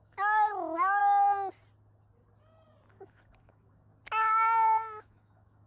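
Domestic cat meowing loudly, right at the microphone of the camera it wears. There are two meows: a long one that dips in pitch and climbs back, then a shorter, steadier one about four seconds in.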